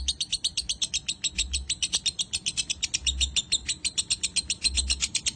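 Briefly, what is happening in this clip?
Lovebird giving a long, unbroken 'ngekek' chatter.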